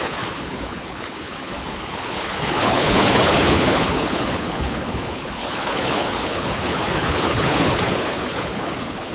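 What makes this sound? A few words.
sea waves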